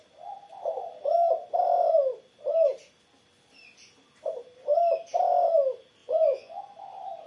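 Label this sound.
dove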